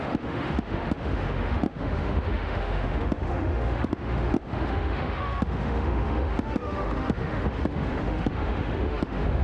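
Fireworks display: a rapid, irregular run of sharp bangs from bursting shells, about two a second, over a continuous crackle and hiss.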